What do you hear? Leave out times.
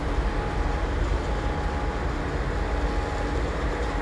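Steady industrial machinery noise in a cement plant.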